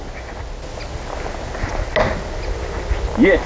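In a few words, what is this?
throwing knife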